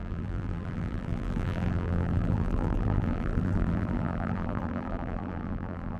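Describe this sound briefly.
A vehicle passing along the street.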